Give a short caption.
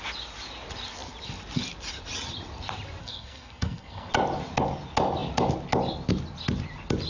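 Steel meat cleaver chopping pork into mince on a wooden chopping block.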